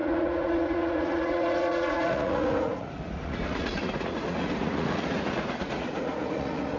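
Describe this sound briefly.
BNSF diesel freight locomotive's air horn sounding a chord in long blasts as it approaches.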